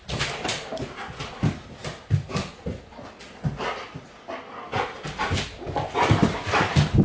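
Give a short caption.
A Malinois–German Shepherd cross dog searching a small tiled bathroom, with many quick clicks and scuffs as it moves about the hard floor and dog noises mixed in.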